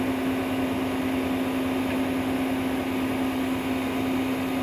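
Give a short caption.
Skip loader truck's engine running at a steady raised idle to drive the hydraulic pump for the loader arms, a constant hum with small shifts in pitch as the arms are worked.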